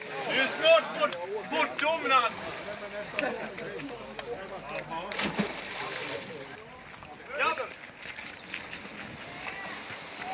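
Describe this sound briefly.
Water splashing and sloshing around a man being towed on a rope behind a boat.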